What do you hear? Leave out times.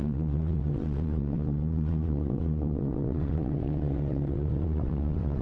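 Jet ski (personal watercraft) engine running under way at speed.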